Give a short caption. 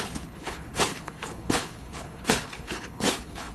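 Hands squeezing and pressing slime, giving crackling, crinkling clicks.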